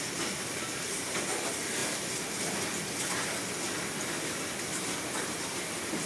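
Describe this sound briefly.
Freight cars of a passing train rolling by: a steady rumble of steel wheels on rail, with scattered faint clicks.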